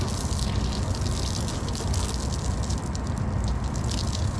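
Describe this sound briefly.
A garden hose spray nozzle sprays a fan of water onto a yacht's white fibreglass bow bulwark, wetting it down before the wash. It makes a steady hiss and spatter over a constant low rumble.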